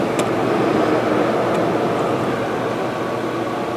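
Steady low hiss of room noise, with a faint tick or two from cards being handled.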